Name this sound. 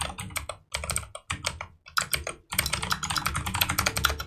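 keyboard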